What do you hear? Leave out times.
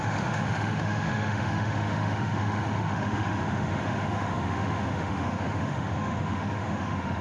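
Marksan K-Bos Mudmaster MS-1200 rice combine harvester running steadily while cutting ripe paddy, a constant low engine hum with machinery noise over it, growing slightly fainter as the machine moves away.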